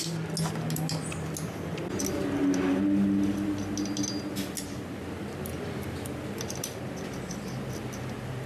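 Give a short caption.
Hex key clicking and clinking against the steel grub screws and bearing cassettes on a go-kart's rear axle as the screws are tightened and locked off.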